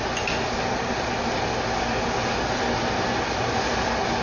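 A couple of short metal clinks about half a second in as the steel tong half is handled and repositioned in the bench vise, over a steady rushing noise.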